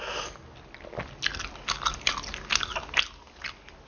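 A person chewing crispy fried pempek (Palembang fish cake) close to the microphone, with a run of quick crunches through the middle. A short slurp of cuko sauce from the bowl comes at the start.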